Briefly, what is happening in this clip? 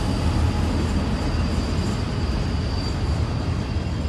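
Diesel freight locomotive's air horn sounding for the crossing.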